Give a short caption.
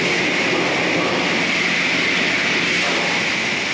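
Self-serve car-wash spray wand hissing steadily as it sprays pre-soak degreaser over a car's engine bay.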